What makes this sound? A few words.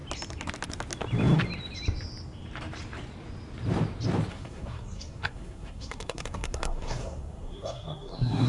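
bird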